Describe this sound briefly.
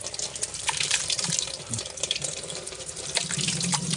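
Fresh orange juice and pulp pouring through a wire-mesh strainer and splashing into a large metal pot.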